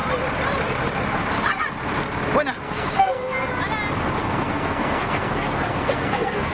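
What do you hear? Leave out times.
Bus engine idling steadily under the chatter of a group of girls.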